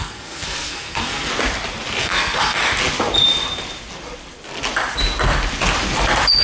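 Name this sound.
table tennis ball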